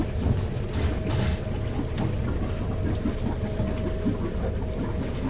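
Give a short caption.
Sailing yacht's engine running steadily at low revs as the boat motors slowly out of its berth.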